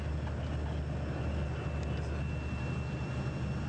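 Steady low drone of a tour coach's engine and road noise, heard from inside the moving bus, with a faint thin high whine from about two seconds in.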